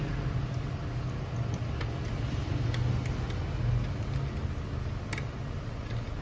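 Steady low background hum, with a few faint clicks and ticks as the wires and plastic connectors of a copier fuser unit are handled.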